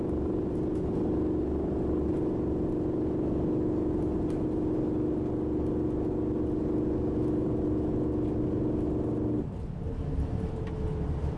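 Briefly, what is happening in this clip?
Volvo B10M bus's underfloor six-cylinder diesel pulling steadily at an even pitch, heard from inside the saloon as the bus drives along.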